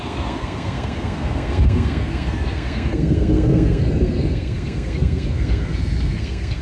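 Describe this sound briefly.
Thunder rumbling low and rolling.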